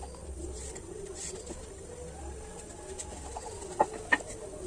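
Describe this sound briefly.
Wooden rolling pin rolling out momo dough on a round rolling board.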